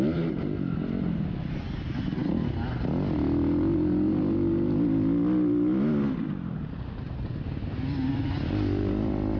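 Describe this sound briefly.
Motocross dirt bike engine revving hard and backing off over and over.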